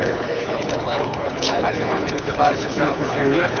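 Background chatter of people talking, with a few faint crinkles from a foil card-pack wrapper being worked open by hand.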